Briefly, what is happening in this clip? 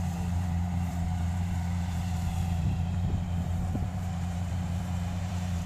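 A farm machine's engine running at a steady speed: a deep, even hum that slowly fades.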